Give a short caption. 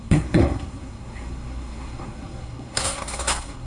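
Pots and dishes clattering at a stainless kitchen sink.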